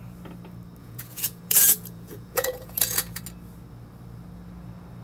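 Glass jar of flake pipe tobacco being handled and opened: a short run of glassy clinks and knocks, the loudest about two seconds in, over a steady low hum.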